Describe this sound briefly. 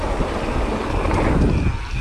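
Mountain bike riding fast down a dirt trail: tyres rolling over dirt and gravel under heavy wind rush on the camera microphone, with a few short knocks and rattles from the bike over bumps.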